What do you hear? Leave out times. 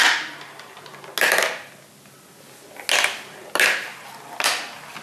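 Marbles rolling in a plastic marble run: a dozen or so sharp clacks at irregular intervals as they drop through tubes and strike the track pieces, with a softer rolling sound between as they circle the funnels.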